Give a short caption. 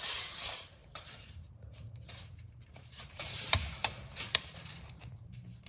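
Steel tape measure and a small metal clip being handled: irregular sharp metallic clicks and short rattles with soft rubbing between them.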